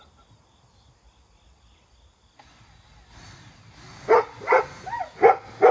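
A dog barking four short, loud barks in two quick pairs, a little past the middle.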